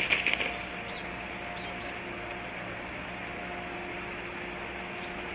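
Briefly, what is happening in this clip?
Bald eagle's chattering call.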